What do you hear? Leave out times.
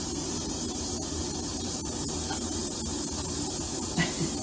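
Water running steadily from a handheld shower onto the floor of a shower stall: an even hiss throughout.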